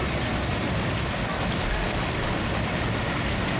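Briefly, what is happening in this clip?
Steady rushing roar of propane turkey-fryer burners, with hot oil bubbling around a turkey held in the pot.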